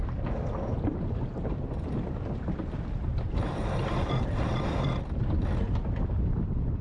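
Wind buffeting the microphone and water rushing along a sailboat's hull as it sails, with a louder hiss of spray lasting about a second and a half near the middle, and scattered small knocks and clicks from the boat.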